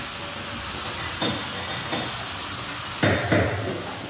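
Several sharp metallic knocks over a steady hiss, the loudest two close together about three seconds in.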